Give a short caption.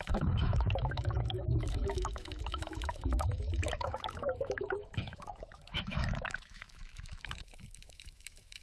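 Underwater sound of water moving and gurgling around a diver's camera, swelling and easing in low rumbles, with a couple of sharp knocks past the midpoint.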